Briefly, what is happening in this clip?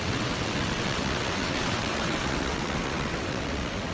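Palovit waterfall and the mountain stream below it rushing: a steady, unbroken sound of falling water.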